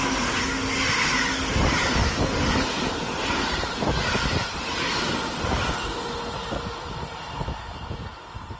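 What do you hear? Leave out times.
Two coupled ScotRail Class 385 electric multiple units passing through at speed without stopping.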